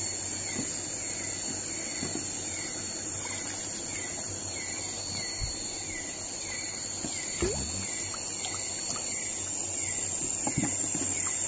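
Night insect chorus as a steady high hiss, with a short falling chirp repeating about twice a second, over soft trickling and sloshing of shallow river water with a few small splashes.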